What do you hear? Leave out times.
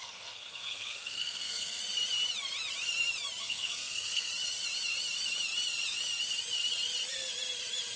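Radio-controlled scale John Deere excavator's electric motors whining steadily as the arm and bucket work.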